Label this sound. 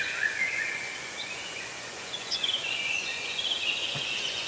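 songbird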